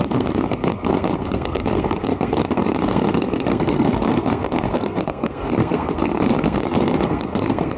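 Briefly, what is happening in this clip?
Massed aerial fireworks shells bursting in a dense, continuous barrage, many bangs and crackles overlapping with no gaps.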